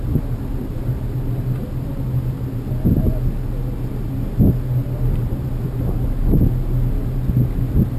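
Steady low rumble of a bicycle ride on a paved city bike path: tyre and road noise with wind on the microphone, and a few short knocks from bumps, one about halfway through and two more near the end.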